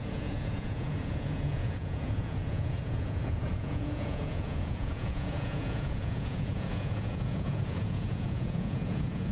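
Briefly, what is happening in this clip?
Double-stack intermodal well cars of a long freight train rolling past close by: a steady noise of steel wheels running on the rail, heaviest in the low end.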